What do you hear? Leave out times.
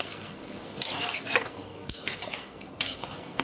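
Metal spatula stirring and scraping potato cubes and shrimp around a pan in repeated, irregular strokes, over a steady sizzle of frying in oil: the curry being sautéed (koshano) in its masala.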